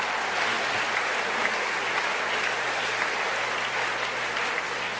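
Audience applauding: dense, steady clapping of many hands that starts abruptly and eases a little near the end.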